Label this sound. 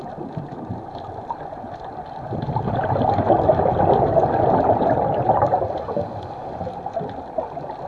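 diver bubbles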